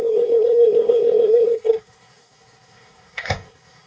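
A telephone line tone: one steady, single-pitched tone held for about two seconds, then cut off. A short click-like noise follows about three and a half seconds in.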